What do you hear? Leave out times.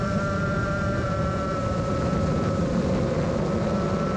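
Eachine Wizard X220 quadcopter's brushless motors and propellers whining steadily in flight, heard from the onboard camera.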